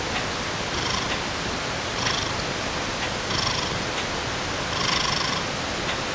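Ragdoll cat purring faintly, the purr swelling in regular pulses about every second and a half.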